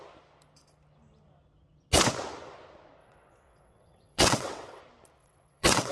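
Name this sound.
handgun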